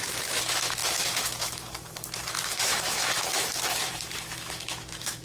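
Rustling and crinkling of a backpack and packed gear being handled as hands dig through it, in irregular bursts that are busiest for the first four seconds and thin to a few light clicks near the end.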